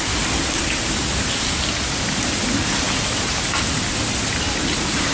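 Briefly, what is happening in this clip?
Night crickets trilling in a steady, high-pitched chorus, with a low rumble underneath.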